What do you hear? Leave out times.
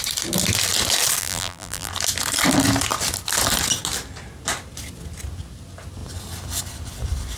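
Foil Yu-Gi-Oh! Synchro Storm booster pack wrappers crinkling and being torn open, in three bursts of crackling.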